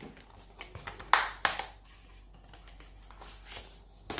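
Hands handling a Blu-ray case and its packaging: light plastic rustling with a couple of sharp clicks about one and a half seconds in, and a few knocks near the end.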